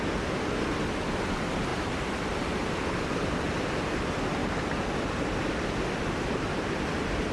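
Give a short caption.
Steady rush of river water pouring through a whitewater chute over rock ledges.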